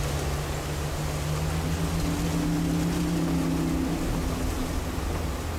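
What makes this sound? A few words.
motor hum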